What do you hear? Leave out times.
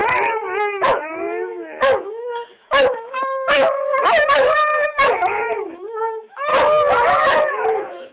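A husky making his own strange, warbling attempt at a howl.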